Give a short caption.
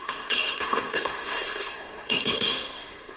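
Metal spoon stirring and scraping a thick yogurt masala in a stainless steel Instant Pot inner pot, with repeated clinks against the pot over a soft sizzle.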